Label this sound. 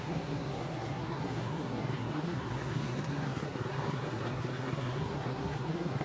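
engine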